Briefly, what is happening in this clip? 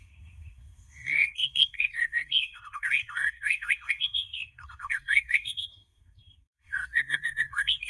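White-rumped shama singing.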